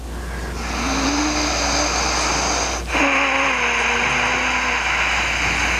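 A motor vehicle engine running with a steady note. The note breaks off briefly about three seconds in, over a constant low hum.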